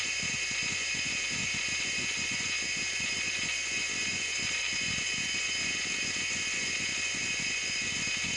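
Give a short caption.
Fujitsu M2903SGM 2.1 GB SCSI hard drive, seven platters and thirteen heads, spinning with a steady high whine while its heads seek.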